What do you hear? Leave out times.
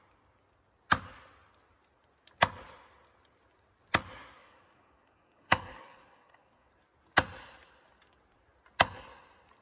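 Axe poll driving a blue plastic felling wedge into the back cut of a standing tree.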